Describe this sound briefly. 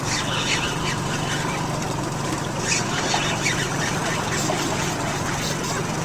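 Boat engine running steadily with wind and water noise. Short, sharp high-pitched sounds come a few times.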